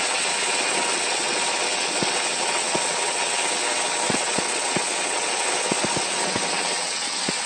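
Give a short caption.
Star SR20 sliding-head CNC lathe running as it turns a brass banjo fitting: a steady hiss with scattered light ticks.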